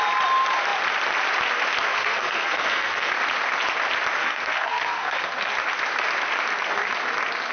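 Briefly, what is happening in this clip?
Audience applauding after a spoken-word poem.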